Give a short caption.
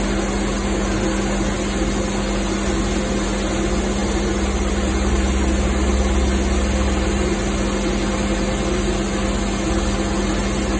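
CNC machining center running a cut on metal parts under flood coolant: a steady hum with a constant high hiss that holds level throughout.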